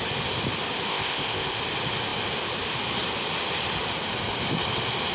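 Water spilling over a low concrete weir and running through a shallow rocky riverbed: a steady rushing.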